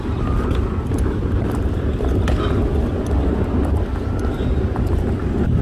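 Outdoor street ambience: a steady low rumble of road traffic with wind on the microphone, and a few scattered sharp clicks and knocks.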